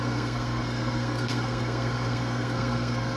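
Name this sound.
air fryer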